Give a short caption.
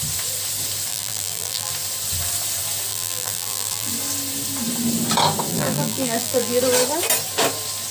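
Chopped onions sizzling in hot mustard oil in an aluminium kadai, a steady hiss.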